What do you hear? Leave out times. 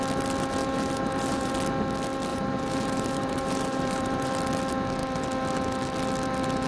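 Electric motor and propeller of a folding PopWing flying wing running at a steady throttle, heard from the onboard camera as a constant, even-pitched whining hum over a hiss of wind rush.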